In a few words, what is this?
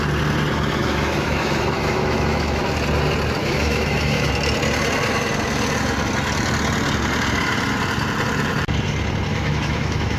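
construction engine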